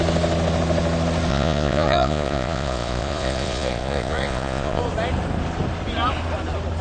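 Helicopter cabin noise: a steady low drone from the engine and rotor, with a hum and its overtones holding level throughout, and faint voices over it from about two seconds in.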